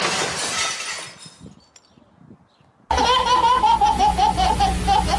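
A sudden crash right at the start that fades out over about a second and a half, then, about three seconds in, a baby laughing hard in rapid pulses of about five a second.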